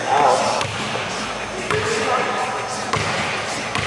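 Basketball bouncing on a gym court floor: about four separate bounces, roughly a second apart.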